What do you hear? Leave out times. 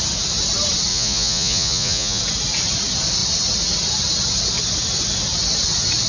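Steady, high-pitched insect chorus with a low rumble beneath.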